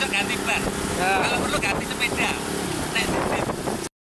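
Motorcycle engine idling steadily, with people talking close by over it.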